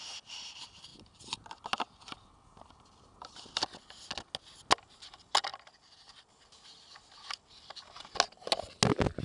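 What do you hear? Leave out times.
Scraping, rubbing and knocking handling noise on an action camera's microphone.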